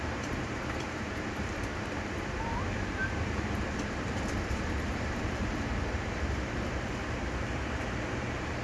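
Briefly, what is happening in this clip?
Bus engine and road noise heard inside the cabin, a steady drone while driving.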